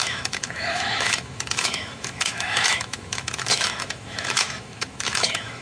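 Plastic Rubik's cube layers being turned by hand: repeated clicking and rattling as the faces snap round, with two sharper clicks about two and a half and four and a half seconds in.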